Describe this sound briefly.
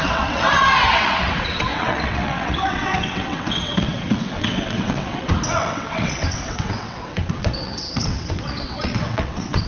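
Basketball dribbled and bouncing on a gymnasium's hardwood floor during a game, with voices of spectators and players shouting in the hall.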